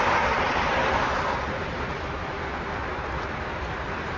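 Steady low rumble with a broad hiss over it, as a tanker ship passes close by; the hiss is strongest in the first second or two and then eases slightly.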